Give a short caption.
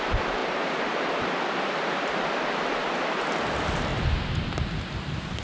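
A forest stream running over rocks: a steady, even rush of water.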